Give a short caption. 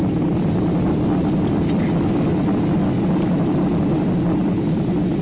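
Cabin noise of a Boeing 737 airliner in flight after takeoff: the engines and airflow make a loud, steady low rumble.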